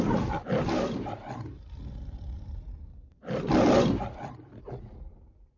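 The MGM logo's lion roaring: one roar with a quick second surge, then a second roar about three and a half seconds later that fades away.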